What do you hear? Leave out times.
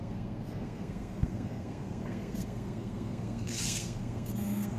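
Steady low hum of running equipment, broken by a few short hisses of air or spray.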